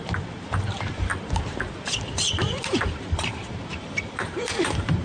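Celluloid/plastic table tennis ball clicking off bats and table during rallies, quick irregular clicks, faint in a large hall.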